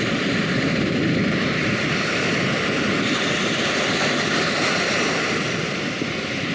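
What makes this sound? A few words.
wind and water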